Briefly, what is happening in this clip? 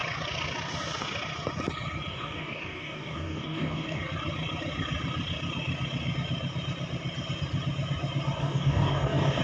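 A box-nose diesel-electric locomotive approaching and passing with its engine running.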